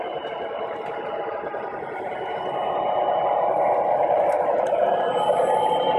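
O gauge model Wheeling & Lake Erie GP35 diesel locomotives running under load up a grade, their onboard speakers playing a diesel engine rumble over the roll of the wheels on three-rail track. It grows louder about two and a half seconds in as the locomotives come close.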